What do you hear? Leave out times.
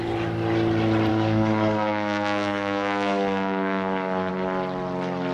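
Small propeller aircraft's piston engine running as it flies its display.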